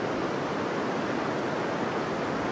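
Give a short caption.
River water flowing steadily, an even wash of water noise with no breaks or changes.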